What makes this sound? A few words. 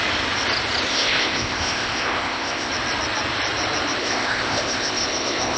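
insect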